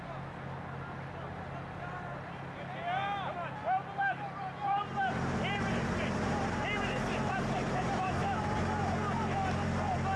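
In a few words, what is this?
crowd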